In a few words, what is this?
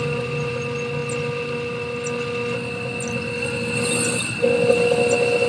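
pottery wheel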